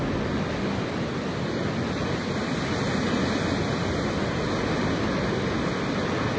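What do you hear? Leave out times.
Wind blowing through grass.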